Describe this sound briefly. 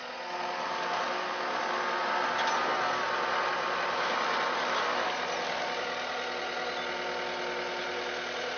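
John Deere 333G skid steer's diesel engine running steadily.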